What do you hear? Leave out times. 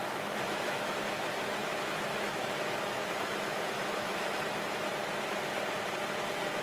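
Helicopter engine and rotors running in a steady drone, heard from inside the cabin.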